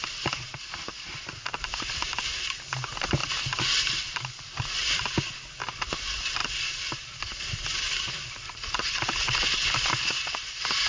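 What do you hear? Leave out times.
Skis scraping and hissing on snow as the skier links turns down a steep slope.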